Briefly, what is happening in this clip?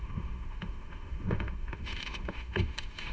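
Irregular clicks, knocks and rubbing of an action camera being handled and carried on foot, over a low steady rumble.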